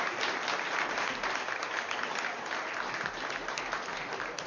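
Audience applauding, a dense clapping that slowly thins toward the end.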